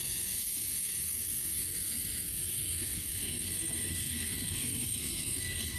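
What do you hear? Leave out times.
Freight train cars rolling past.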